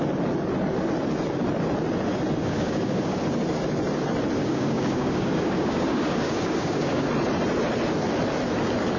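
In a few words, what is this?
helicopter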